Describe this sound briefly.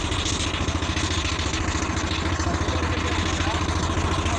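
Miniature steam traction engine running on the road, its exhaust and motion giving a fast, even beat over the rumble of the wheels.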